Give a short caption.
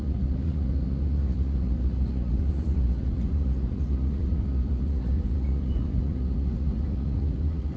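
Airbus A320neo cabin noise during the landing rollout: a loud, steady low rumble from the wheels on the runway and the Pratt & Whitney geared turbofan engines.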